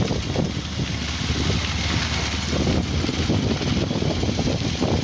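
Wind rushing over the microphone on a moving motorcycle, with the engine running steadily underneath.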